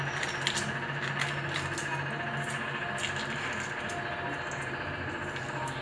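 Scattered small clicks and crackles of a boiled egg's shell being picked off by hand, over a steady low hum.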